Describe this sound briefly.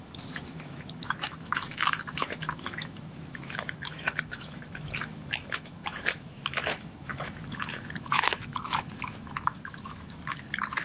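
Doberman chewing and crunching a whole raw, feathered chicken.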